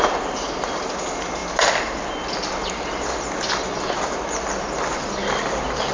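Marching feet on hard ground: a sharp stamp right at the start and another about one and a half seconds in, then lighter scattered footfalls.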